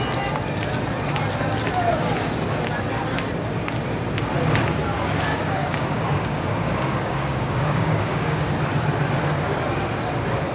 Santiago de Cuba, street corner, San Geronimo and Mariano Corona